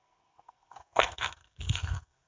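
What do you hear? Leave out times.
Footsteps in sneakers crunching and scuffing on gritty asphalt.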